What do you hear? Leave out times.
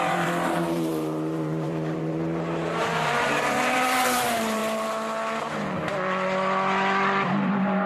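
Historic competition cars driven hard up a hill-climb road one after another, engines revving, dropping and climbing again through gear changes as they pass. A red Lancia Delta is among them.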